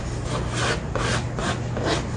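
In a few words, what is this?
chalk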